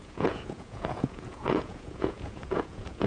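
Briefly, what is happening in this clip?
Chewing a mouthful of white chalk.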